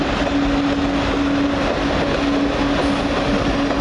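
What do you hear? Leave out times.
TGV high-speed trainset rolling slowly through the station.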